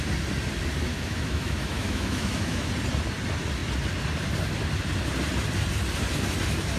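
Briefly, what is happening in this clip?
Rock-laden open-top hopper cars of a long freight train rolling past steadily: a continuous rumble and clatter of steel wheels on the rails.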